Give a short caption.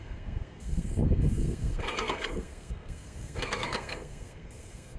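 Airless paint sprayer working in regular mechanical bursts.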